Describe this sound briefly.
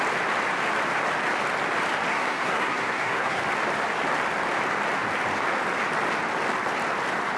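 A large seated audience applauding.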